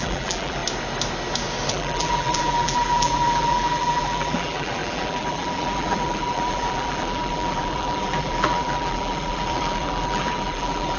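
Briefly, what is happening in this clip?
Pot of spaghetti boiling on a gas stove, a steady bubbling hiss.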